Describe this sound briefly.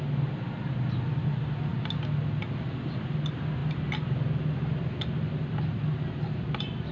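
Scattered metal clinks and taps of a pipe wrench and an adjustable wrench working a threaded metal pipe fitting.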